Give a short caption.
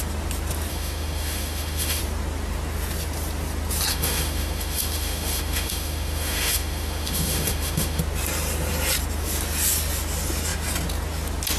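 A 2000-ruble paper banknote being folded and creased by hand: on-and-off papery rustling and fingertips scraping along the folds, with a few sharp crackles of the note, over a faint low hum.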